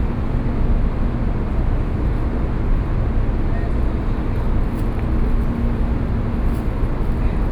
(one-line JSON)
{"title": "Taipei Main Station, Taiwan - On the platform", "date": "2013-10-08 07:03:00", "description": "Toward the platform, Train passes, Train arrived\nStation broadcast messages, Zoom H4n+ Soundman OKM II", "latitude": "25.05", "longitude": "121.52", "altitude": "19", "timezone": "Asia/Taipei"}